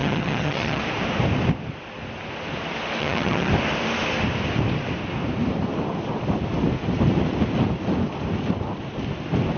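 Gusty wind buffeting the microphone over the wash of choppy harbour water, with a brief drop in loudness about one and a half seconds in.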